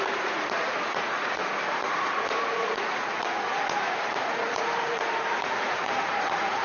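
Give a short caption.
A large audience applauding at length, a dense steady clatter of many hands.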